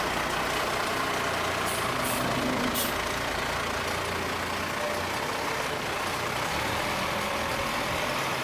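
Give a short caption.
The 1994 Ford L8000 refuse truck's Cummins 8.3-litre inline-six diesel engine running steadily.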